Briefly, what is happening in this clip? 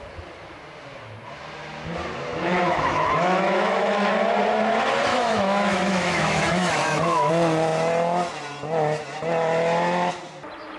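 Historic rally cars at full throttle on a stage. The engine pitch climbs and drops with gear changes in two loud runs.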